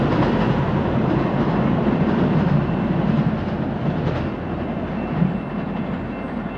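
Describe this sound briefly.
VIA Rail passenger train's cars rolling away at speed, with wheels clattering on the rails. The rumble fades steadily as the train recedes.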